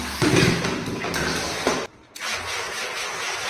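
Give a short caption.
Small electric motor of a toy RC speedboat whirring, its propeller churning and splashing water in a bathtub.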